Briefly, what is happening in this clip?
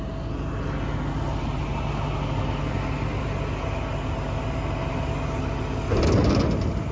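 Truck diesel engine idling steadily.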